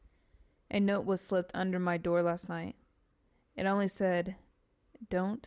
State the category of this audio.
Speech > Solo speech